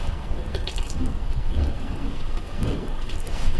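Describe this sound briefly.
Raw marinated lamb chunks being picked up by hand and pushed onto a bamboo skewer, a soft, wet handling sound.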